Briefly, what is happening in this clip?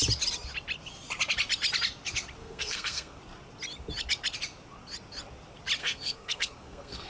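Starling nestlings begging to be fed.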